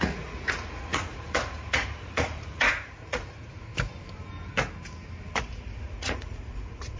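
Footsteps in rubber flip-flops on a concrete floor: sharp slaps about two a second, slowing to roughly one a second after about four seconds.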